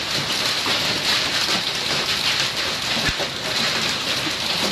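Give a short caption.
Hail and rain coming down hard: a dense, steady patter of countless small hailstones and drops hitting the ground and hard surfaces.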